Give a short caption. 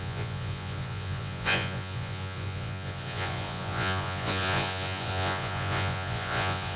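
Green bean, meat and potato stew sizzling in a stainless steel pot while a metal spoon stirs it, scraping against the pot.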